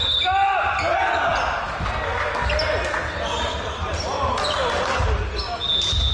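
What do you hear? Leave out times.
Indistinct voices of volleyball players talking and calling to each other in a large sports hall, with a volleyball bouncing on the wooden court floor now and then.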